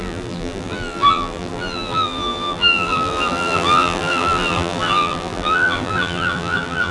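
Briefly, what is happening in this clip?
Ocean surf washing in, rising and falling in slow swells.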